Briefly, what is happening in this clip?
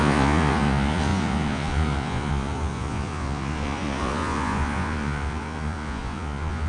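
Road traffic.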